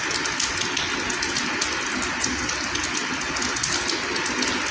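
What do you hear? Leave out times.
Steady rain falling, an even hiss with scattered drops ticking irregularly.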